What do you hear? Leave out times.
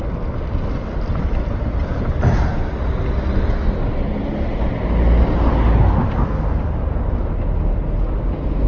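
City street traffic heard while cycling: a steady low rumble throughout.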